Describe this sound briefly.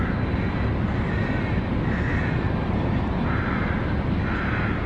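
Street ambience.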